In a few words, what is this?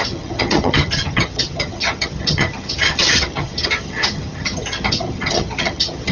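clock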